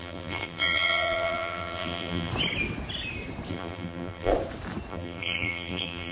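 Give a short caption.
Small birds singing in short chirping phrases.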